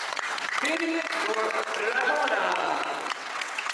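Audience applauding, many scattered claps, with a voice speaking over the clapping from about a second in until past three seconds.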